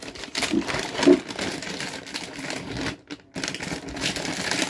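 A toy train set's box being opened by hand: packaging rustling and crinkling, with scrapes and small clicks, dropping off briefly about three seconds in.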